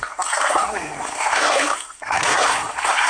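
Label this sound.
wading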